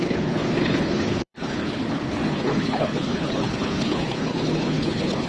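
Road traffic with vehicle engines running, a steady hum and rumble that cuts out completely for an instant a little under one and a half seconds in.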